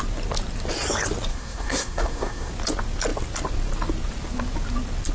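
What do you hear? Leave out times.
Close-miked eating: wet chewing and mouth clicks as a chunk of pork belly and spicy buckwheat knife-cut noodles are chewed, with a few louder slurps of noodles.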